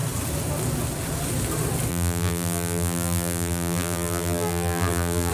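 Korean pancakes (jeon) sizzling in oil on a flat-top griddle, with about four short sharp metal taps as a knife and scraper cut and lift the pancake against the griddle plate.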